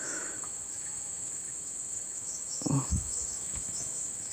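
Insects chirping: a steady high drone with short chirps repeating over it. About two and a half seconds in there is a brief double knock-like sound close by.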